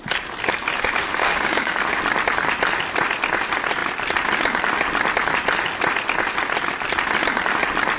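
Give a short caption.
Steady applause, a dense patter of many clapping hands.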